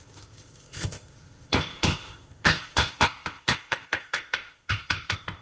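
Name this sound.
knife chopping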